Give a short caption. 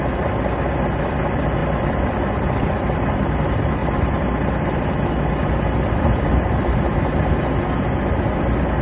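Semi-truck's diesel engine running steadily.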